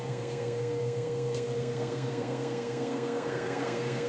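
Electric saw for cutting hive-body handholds running at steady speed, not yet cutting, with a steady whine over a low hum.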